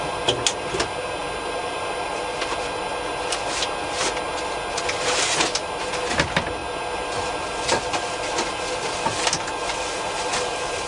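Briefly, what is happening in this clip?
Steady whir and hum of a powered-up Boeing 777 flight deck, its avionics cooling fans and air supply running, with short clicks and ticks scattered through it.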